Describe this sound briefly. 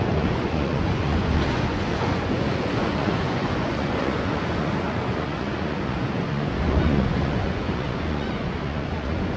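Sea surf washing and breaking against a rocky shore, with wind on the microphone; a steady rush of noise.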